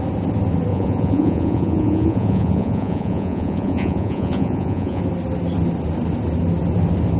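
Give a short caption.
Steady low rumble of a moving vehicle, with a few brief clicks and squeaks.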